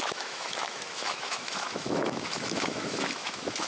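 Rustling and scattered light knocks of movement and handling, with a denser scuffing rustle about two seconds in.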